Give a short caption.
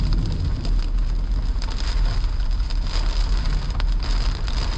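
Heavy rain pelting a car's windshield and roof, heard from inside the cabin over the steady rumble of the car and its tyres on the wet road.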